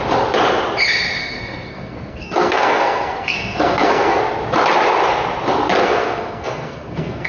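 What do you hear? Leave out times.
A squash rally: the ball is struck by rackets and cracks off the court walls.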